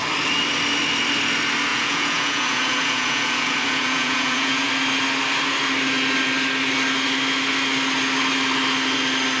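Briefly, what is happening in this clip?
Philco blender running with a little water in the jar.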